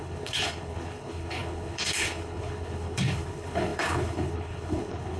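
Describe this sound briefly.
Irregular clicks and knocks of a screwdriver and small parts being handled while working on an embroidery machine.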